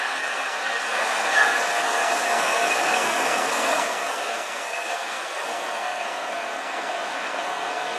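Freight train's diesel-electric locomotives passing close by, engines running with a steady mechanical whine over steel wheels rolling on the rail.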